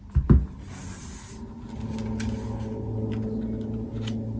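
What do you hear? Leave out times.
Paper and cardstock being handled on a tabletop.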